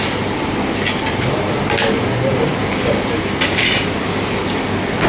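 A few light plastic clicks and rustles as a CD-style disc is handled and put into a player, over steady room hum; the sharpest click comes about two seconds in, and a short scraping rustle a little before four seconds.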